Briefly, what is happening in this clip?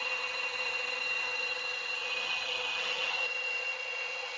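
Bosch Colt palm router spinning up and running at a steady whine as its carbide bit cuts an eighth-inch-deep slot along a guitar neck for a carbon fiber rod.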